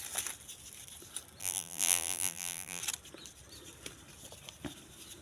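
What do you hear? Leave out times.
Dry cucumber vines and leaves rustling as cucumbers are pulled and torn off their stems by hand.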